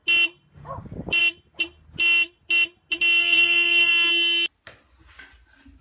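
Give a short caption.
A horn-like honking tone: six short honks in quick succession.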